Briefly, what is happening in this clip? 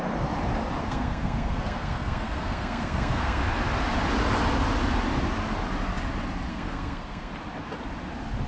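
Cars passing on a residential street.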